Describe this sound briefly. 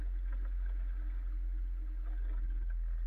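Boat's outboard motor running steadily at trolling speed, a loud low drone with water and wake noise over it, picked up through the boat-mounted camera.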